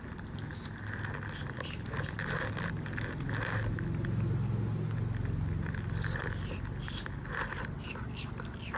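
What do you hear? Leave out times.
Baby macaque chewing and biting a piece of fruit.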